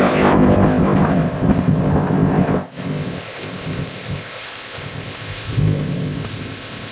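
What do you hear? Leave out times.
Heavy rain falling steadily, with thunder.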